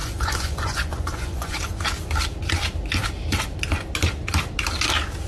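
A fork beating eggs and sugar in a bowl: quick, uneven scraping strokes of the fork against the bowl, a few a second, as the mixture is worked into a creamy paste.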